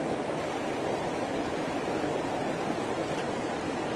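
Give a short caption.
Stream water running, a steady, even rush with no pauses.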